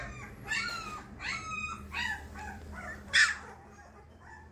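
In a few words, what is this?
puppy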